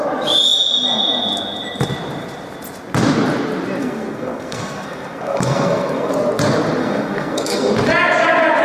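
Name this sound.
futsal game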